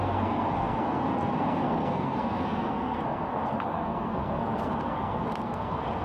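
Steady rushing background noise with a few faint ticks.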